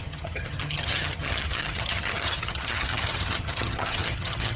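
Irregular crinkling and rustling as packaging is handled at a table, over a low steady rumble.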